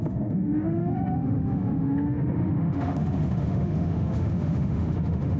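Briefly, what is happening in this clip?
Dualtron Thunder electric scooter riding at speed: a steady rumble of wind and tyre noise.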